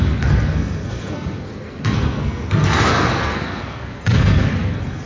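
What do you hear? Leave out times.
A basketball being dribbled on a gym floor.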